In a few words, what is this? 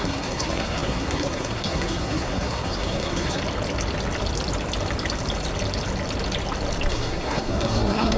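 water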